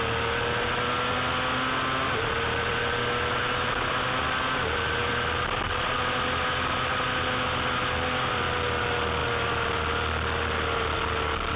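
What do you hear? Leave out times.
Honda CBR250RR's inline-four 250 cc engine running at high revs under racing load.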